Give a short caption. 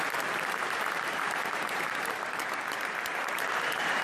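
Large stadium crowd applauding steadily, a dense crackle of many hands clapping.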